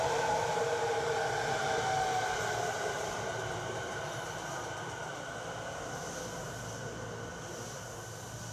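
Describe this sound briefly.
Rinkai Line 70-000 series electric train coming in and running close past: wheel and rail noise with its inverter motor whine gliding slowly down in pitch. The sound swells to a long loud middle.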